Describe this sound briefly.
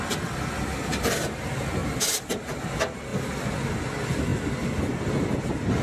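A heavy tracked tractor's engine running hard under load as it climbs a trailer ramp, with the steel tracks clanking.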